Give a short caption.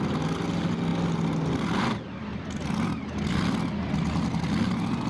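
Modified pulling tractor's engines at full throttle hauling the weight sled.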